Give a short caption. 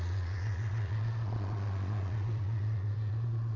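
Diesel engine of a Mercedes-Benz Arocs timber truck running steadily under load.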